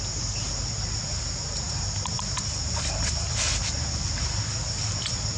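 Steady high-pitched drone of insects, with a few faint short clicks in the middle.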